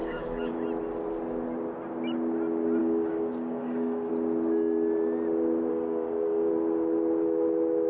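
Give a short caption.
Ambient soundscape.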